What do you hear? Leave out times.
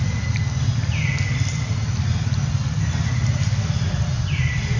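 Outdoor ambience.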